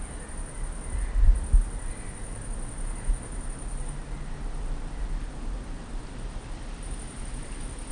Wroclaw, crickets - crickets and motorway
crickets and motorway